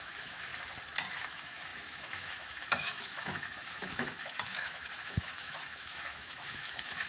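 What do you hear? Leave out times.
Shrimp frying in butter, cream and garlic in a metal wok, sizzling steadily as a metal spatula stirs them, with scattered clicks and scrapes of the spatula against the pan.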